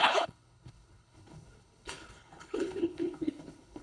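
A person laughing loudly, cut off about half a second in. Then faint scuffs and taps, and about three seconds in a short, low, wavering puppy whimper.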